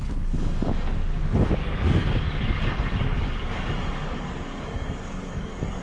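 Refuse truck's diesel engine running, with a sharp click at the start and a few heavy thumps a second or two in as the driver climbs down from the cab. A high whine comes in over the middle, and the engine sound gets quieter toward the end.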